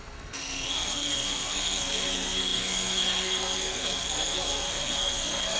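Small toy drone's electric motors and propellers spinning up suddenly about half a second in, then running with a steady high whine that wavers slightly in pitch.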